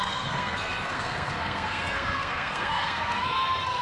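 Busy volleyball hall din: many voices of players and spectators from the surrounding courts, with the thuds of volleyballs being hit and bouncing, in a large echoing hall.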